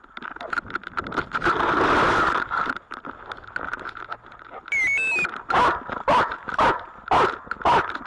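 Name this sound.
dog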